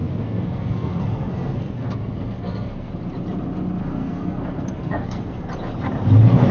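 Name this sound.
truck engine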